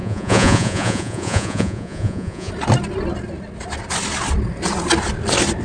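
Dry, dusty cement chunks being snapped and crumbled by hand, with a few sharp snaps amid scratchy crunching, played at double speed.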